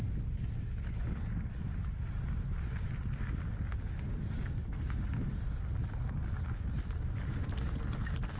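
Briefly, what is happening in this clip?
Wind buffeting hard on the microphone of a mountain bike in motion on a rough trail.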